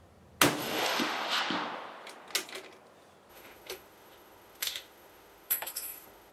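A single shot from a sporterized K98 Mauser bolt-action rifle in 8mm: one sharp crack with a long echo that dies away over about a second and a half. It is followed by a few small clicks and, near the end, a click with a short high metallic ring.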